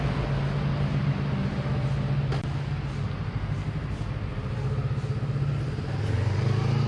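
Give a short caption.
Street traffic: motor vehicles running along the road with a steady low engine hum, and one engine accelerating.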